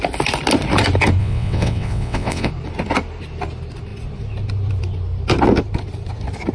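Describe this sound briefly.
Plastic blister packaging and its cardboard backing being pulled apart and handled, giving irregular sharp crackles and clicks with brief rustles.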